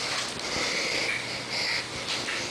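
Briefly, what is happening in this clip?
Siberian husky panting during play with a plush toy.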